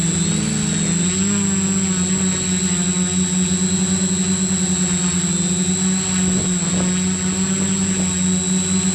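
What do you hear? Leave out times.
Homemade quadcopter's electric motors and propellers buzzing in flight, the pitch wavering up and down as it manoeuvres, with a steady high whine above.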